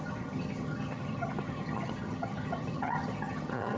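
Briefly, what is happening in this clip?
Ten-day-old dachshund puppies squeaking and whimpering in short high cries while they nurse.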